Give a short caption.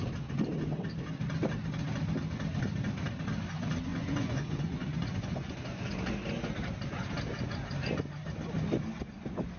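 Passing street traffic: a steady low engine rumble from cars and trucks driving by, with the engine note rising and falling several times as vehicles pull past and accelerate.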